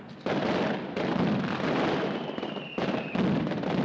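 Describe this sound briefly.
Mascletà: long strings of firecrackers going off in a dense, continuous run of bangs, with a few brief lulls. Short falling whistles sound now and then over the bangs.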